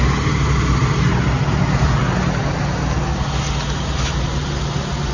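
A steady low mechanical hum with a faint even hiss over it, unchanging throughout.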